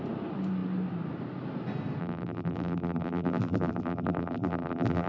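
Steady road and tyre noise inside a car's cabin cruising on a highway, with a few short knocks in the second half.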